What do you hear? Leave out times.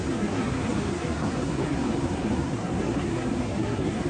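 River water rushing through shallow rapids: a steady, even rush of flowing water.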